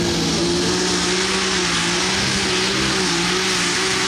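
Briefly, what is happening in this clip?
Light super stock pulling tractor's turbocharged diesel engine running flat out under load while pulling the sled, its pitch holding steady with a slight waver.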